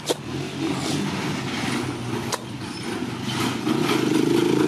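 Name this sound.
motorcycle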